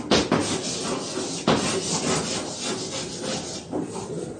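Chalk scratching faintly on a blackboard as words are written, with a couple of sharper taps of the chalk against the board.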